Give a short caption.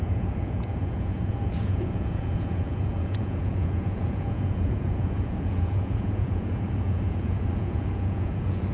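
Steady low rumble of a large crude oil tanker's engine and propeller as the ship passes close by at slow harbour speed, with a faint steady hum above it.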